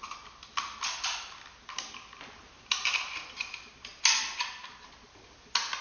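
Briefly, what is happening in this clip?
Stiff electrical wires and their connectors being pushed and rearranged inside a crowded plastic junction box: a handful of sharp clacks with rustling scrapes between them.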